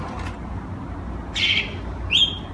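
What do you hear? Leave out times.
Caged shama giving short, sharp calls.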